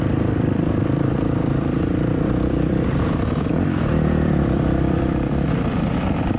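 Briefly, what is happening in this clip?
Motocross bike engine running at low speed while the bike rolls along, the revs dipping and rising a few times with the throttle, the pitch sagging and climbing back especially in the latter part.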